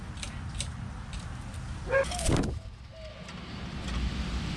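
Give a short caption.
Steady low outdoor rumble.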